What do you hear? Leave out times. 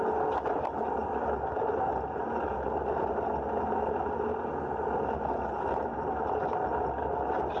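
Side-by-side UTV driving along a gravel forest road at about 30 mph, heard from inside the cab: a steady engine drone mixed with tyre and wind noise, with a few faint clicks.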